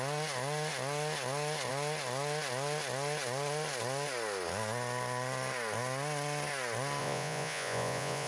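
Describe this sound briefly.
Stihl MS 382 two-stroke chainsaw cutting through a log under load, its engine pitch wavering in a steady rhythm as the chain works through the wood.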